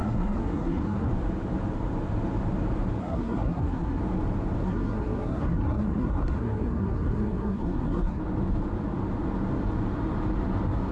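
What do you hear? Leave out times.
Steady low road rumble of a car cruising along an expressway.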